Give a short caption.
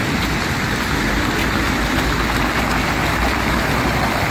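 Steady rush of water from a fountain's spraying jets splashing into the basin, growing slightly louder over the stretch, with a low rumble beneath.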